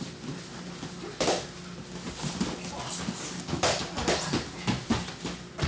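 Live baton sparring on gym mats: a string of sharp thuds and smacks as a foam training baton strikes padded attackers and bodies hit the mat, with voices.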